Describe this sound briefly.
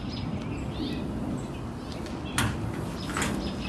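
Small birds chirping in short, repeated calls over a steady outdoor background hum. A few brief rustles and light clicks are mixed in.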